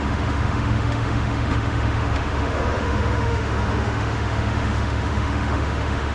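Steady low electrical or mechanical hum running throughout, with a faint wavering whine from about two and a half seconds in that lasts a second or so.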